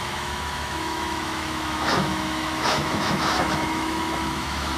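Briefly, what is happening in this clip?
Terex/Yanmar TC125 tracked excavator running steadily while working.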